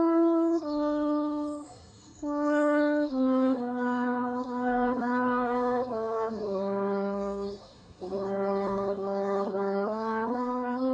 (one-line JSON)
{"title": "Cottastraße, Berlin, Germany - Horn concert for the residential home; player in the garden, residents on their balconies.", "date": "2020-04-10 16:46:00", "description": "Horn concert for those living in this residential home and their carers. The weather was beautiful. The player played from the front garden and the residents came onto their balconies to listen. I guess this would have happened inside but for the Covid-19 restrictions. But it meant those passing in the street could appreciate it too.", "latitude": "52.57", "longitude": "13.39", "altitude": "43", "timezone": "Europe/Berlin"}